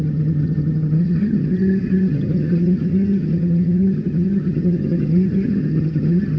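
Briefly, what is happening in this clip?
Ski-Doo 600 RS snowmobile's two-stroke engine running hard under throttle, its pitch dipping and rising again and again as the sled skips off the river water and climbs the bank.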